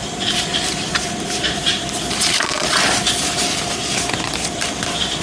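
A page of a picture book being turned: a brief papery rustle about halfway through, with a few small handling clicks. Under it is faint room tone with a steady hum.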